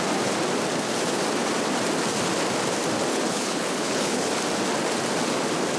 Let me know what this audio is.
Sound effects > Natural elements and explosions
gusts on a brush
brush, fifeld-recording, gale, gust, gusts, weather, wind, windy